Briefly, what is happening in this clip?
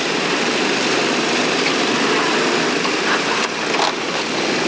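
Steady low drone of a moving vehicle.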